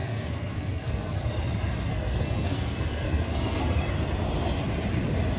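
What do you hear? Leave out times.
Florida East Coast Railway intermodal freight cars, loaded with trailers and containers, rolling past on steel wheels: a steady, loud rumble with scattered sharp clicks from the wheels on the rails.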